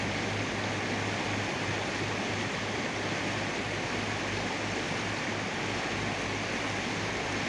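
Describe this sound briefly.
Steady rushing noise with a low hum beneath it, unchanging throughout.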